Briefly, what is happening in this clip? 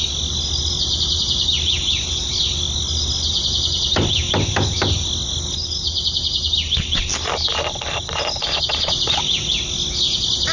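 Steady bird and insect chirping.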